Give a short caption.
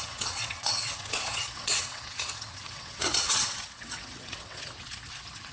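Beaten eggs sizzling in hot oil in a non-stick frying pan.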